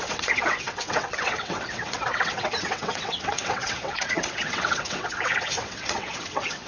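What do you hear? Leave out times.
A cage of White Giant quail making soft, scattered clucking and chirping calls, with light clicks mixed in.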